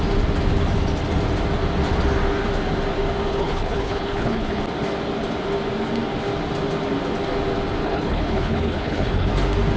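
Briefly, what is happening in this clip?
London bus heard from on board while driving: a low engine drone over a steady hum, swelling and easing with the bus's speed.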